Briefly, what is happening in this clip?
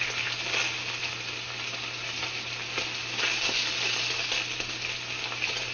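Steady crackling hiss with scattered clicks, over a faint steady low hum.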